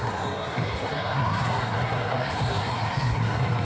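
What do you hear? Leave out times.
Basketball dribbled and bouncing on a hardwood gym floor during play, mixed with shouting voices from players and spectators, all echoing in a large gymnasium.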